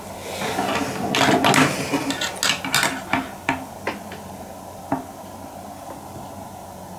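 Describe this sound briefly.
K'nex plastic rods and connectors clicking and snapping together as they are handled and knocked against a wooden tabletop, in scattered, irregular clicks.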